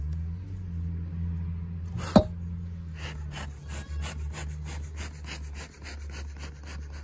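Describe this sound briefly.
Honeybees humming over an open hive's top bars.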